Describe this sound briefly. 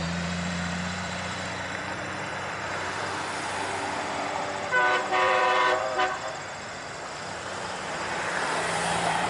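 Semi trucks' diesel engines running as they pull away.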